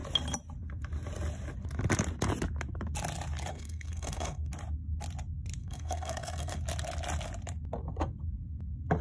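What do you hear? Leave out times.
Candy restocking by hand: plastic snack packets crinkling and tearing, and sweets and small biscuits dropped and poured into glass jars in a string of separate clinks, clatters and rustles.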